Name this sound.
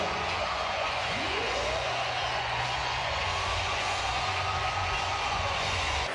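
goal horn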